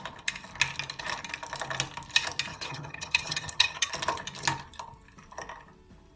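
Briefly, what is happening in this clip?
A metal spoon stirring iced lemonade in a glass jug, clinking against the glass and the ice cubes in quick, irregular taps.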